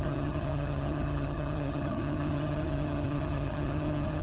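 Outboard motor on a small aluminum fishing boat running steadily under way at a constant pitch, sounding smooth.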